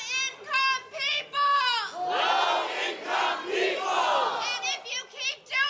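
A crowd of protesters chanting, led by a woman shouting loudly close by: a run of short, high-pitched shouted syllables, then a stretch of more mixed crowd voices, then more shouts near the end.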